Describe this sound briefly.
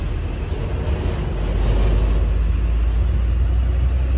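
Tata heavy truck under way, its diesel engine making a steady low drone with road and wind noise, heard from inside the cab.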